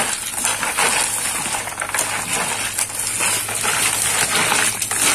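Lime-cooked corn kernels (nixtamal) rubbed and churned by hand in a woven basket, a soft irregular pattering and rustling of many small clicks, as the kernels are scrubbed clean of the lime before rinsing.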